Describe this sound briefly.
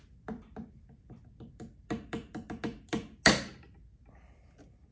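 Metal clicks and knocks from a torque wrench being fitted to a Galil rifle barrel clamped in a vise and pulled to final torque.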